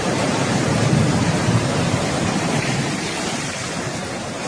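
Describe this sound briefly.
Flash-flood torrent of muddy water rushing past.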